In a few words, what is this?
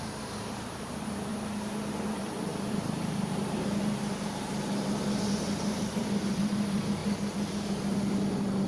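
aircraft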